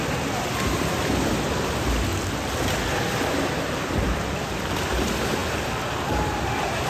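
Several swimmers splashing as they swim lengths of a pool, their arm strokes and kicks churning the water. The splashing makes a steady wash of noise that never lets up.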